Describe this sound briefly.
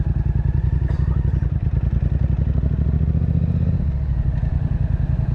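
Yamaha FZ-07's parallel-twin engine running at low revs as the motorcycle rolls slowly, a steady low pulsing.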